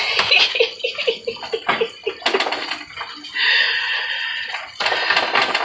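Cooking-prep handling sounds at the stove: a quick run of rattling taps, a brief steady hiss about halfway through, then a burst of dense crackling and rustling.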